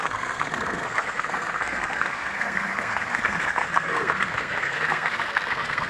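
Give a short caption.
Water running over rocks in a stream or small cascade, a steady rush.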